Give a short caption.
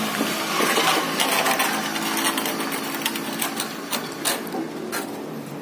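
A motor runs steadily and gradually fades away.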